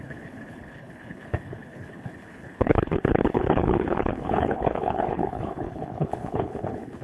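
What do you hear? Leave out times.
Harley-Davidson Sportster's V-twin running at road speed.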